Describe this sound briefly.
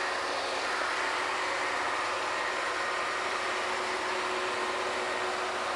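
Drilling rig machinery running while the rig drills: a loud, steady mechanical noise with a constant hum through it.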